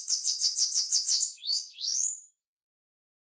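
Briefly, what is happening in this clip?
Bananaquit singing.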